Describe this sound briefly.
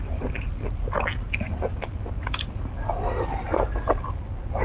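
Close-up chewing of crisp leafy greens, heard as many small irregular crunches and mouth clicks.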